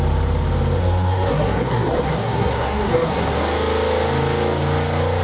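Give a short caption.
Chevrolet 454 big-block V8 with port fuel injection running at full load on an engine dynamometer during a power pull, exhausting through open long-tube headers. Its sound is loud and steady for the whole pull.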